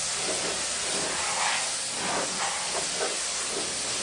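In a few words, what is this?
pressure washer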